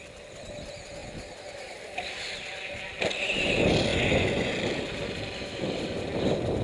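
Small electric RC dirt bike's motor whining as it runs on a dirt track, faint at first. The whine turns louder from about three seconds in, with a rough noise underneath it.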